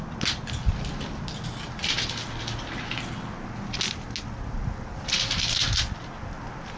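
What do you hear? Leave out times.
Smooth beach pebbles being set down by hand on weed-barrier fabric: three sharp clicks of stones knocking together, with short rustles of the fabric between them.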